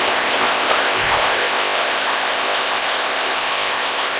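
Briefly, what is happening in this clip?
Rain falling steadily on tree foliage: an even hiss with no bird calls in it.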